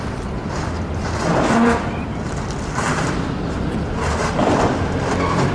same place in the morning, clean up service